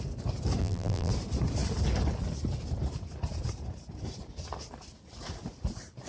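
Strong wind buffeting an ice-fishing shelter's fabric walls, an irregular fast clatter of flapping over a low rumble of wind on the microphone. A sharper knock comes near the end as the camera is moved.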